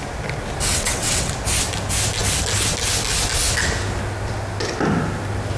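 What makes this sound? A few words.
rubbing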